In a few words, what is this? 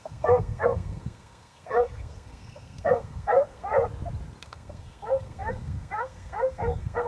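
dog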